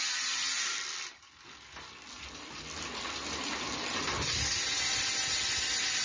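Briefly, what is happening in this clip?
Nine-pawl, 108-engagement bicycle freewheel buzzing as the rear wheel coasts: a fast, even ratcheting that slowly drops in pitch as the wheel slows.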